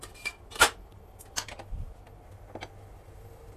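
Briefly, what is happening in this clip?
Stainless steel cookware clinking and knocking as a steel dish of batter is set down into a steamer tier and the steamer's glass lid is brought over it. There are a handful of separate sharp metal clicks.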